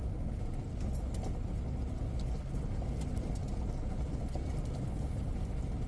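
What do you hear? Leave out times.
Steady low rumble of a car driving along a gravel road, heard inside the cabin: tyre and engine noise at an even level.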